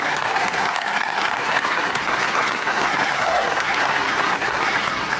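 Audience applauding, dense steady clapping that starts to die away near the end.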